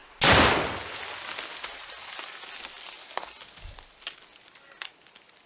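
Tannerite charge detonating in a beaver dam: one sharp, very loud boom about half a second in that dies away over about a second, followed by scattered patters of mud, sticks and water falling back for a few seconds.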